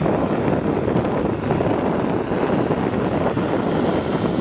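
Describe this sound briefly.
Boeing 737 jet engines running at taxi idle, a steady noisy rush.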